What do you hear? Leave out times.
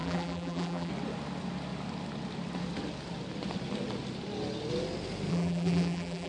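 Engines of WWII-era US Army trucks idling and running at low speed, a steady low hum, as a six-wheel cargo truck moves slowly off.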